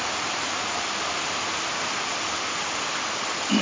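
Steady, even hiss of background noise, unchanging throughout, with a short low voice sound just before the end.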